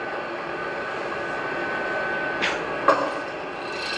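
Robot arm servo motors whirring with a thin steady whine, which stops about two and a half seconds in, followed by two sharp clicks, heard through a hall's loudspeakers with a steady background hum.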